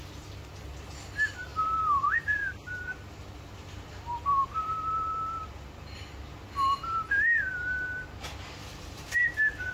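A person whistling a slow, wandering tune in four short phrases, each a single clear note sliding up and down.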